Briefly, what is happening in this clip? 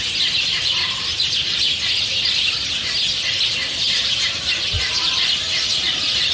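Farmyard ambience.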